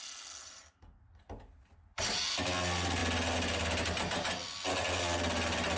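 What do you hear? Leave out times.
Cordless angle grinder grinding the steel of a truck cab's B pillar, throwing sparks.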